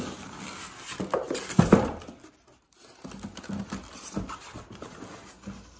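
Cardboard packaging being handled, its flaps and sides rustling and scraping as the box is pulled away and searched by hand. The loudest scrape comes about two seconds in, with a brief pause just before three seconds.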